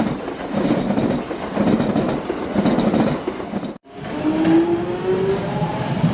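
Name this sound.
subway train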